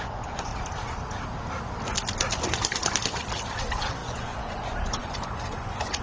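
Water splashing in a plastic wading pool as two dogs stand, move and drink in it, with a busy run of quick splashes about one and a half seconds in and a few more near the end.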